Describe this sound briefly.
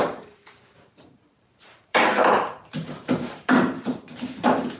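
A paintbrush working primer into the wooden inside of a cabinet.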